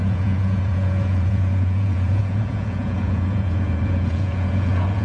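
Excavator engine running steadily at idle, a deep constant hum under a rough mechanical noise, cutting in abruptly right at the start.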